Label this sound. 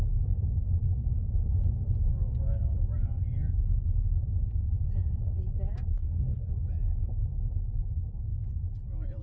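car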